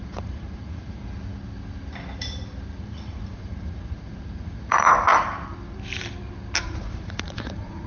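Dishware clinking on a tiled counter: a few light taps, then one loud ringing clink about four and a half seconds in, as glasses, lids and a plate are handled.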